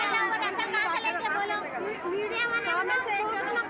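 A woman speaking close to the microphone, with other voices chattering around her.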